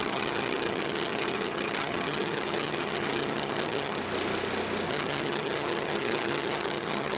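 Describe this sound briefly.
Charter fishing boat's engine idling, a steady, unbroken drone.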